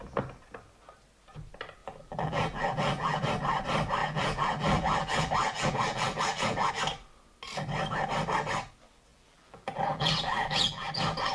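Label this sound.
file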